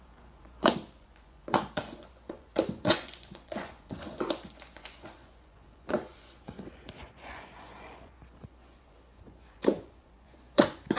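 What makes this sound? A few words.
slime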